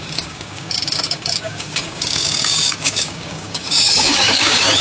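A flock of pigeons feeding on grain scattered over a hard floor: rapid small clicks of beaks pecking, with feathers rustling and brief wing flutters. The sound grows louder about four seconds in.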